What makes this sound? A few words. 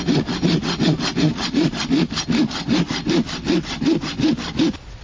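hand saw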